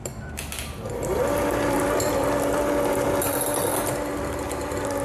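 Electric hand mixer whipping chilled all-purpose cream in a glass bowl. After a few knocks of the beaters, the motor comes up to speed about a second in and runs with a steady whirr.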